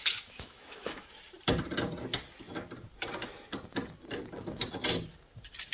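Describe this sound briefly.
Irregular metal clicks and scraping from a TracPipe CSST gas fitting being worked and tightened, its nut drawing the stainless steel corrugated tubing into the tapered seat to make the seal.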